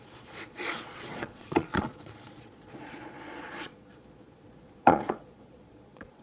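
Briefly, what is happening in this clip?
Cardboard packaging rustling and scraping as a white cardboard phone box is slid out of a cardboard mailer box and handled, with a few light clicks and taps.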